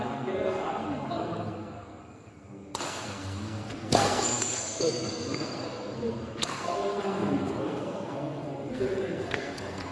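Voices echoing in a large indoor badminton hall between rallies. A loud rushing noise comes in about two and a half seconds in, jumps louder a second later and stops abruptly about six and a half seconds in.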